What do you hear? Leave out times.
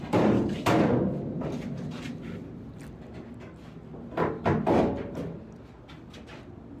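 Sheet-metal Mustang front fender knocking and clanking against the car body as it is lifted and set into place: a series of separate metallic knocks that ring briefly.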